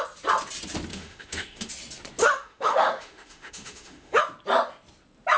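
A Keeshond giving short, excited barks and yips, about eight of them at irregular intervals.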